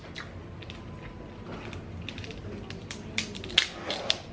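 Cooked Dungeness crab leg shell cracking as it is broken apart by hand. A run of small clicks, with a few sharper snaps in the last second and a half.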